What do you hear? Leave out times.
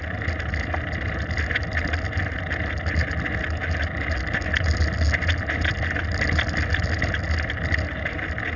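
Steady low rumble of wind buffeting and tyre-on-asphalt road noise picked up by a GoPro camera on a moving bicycle.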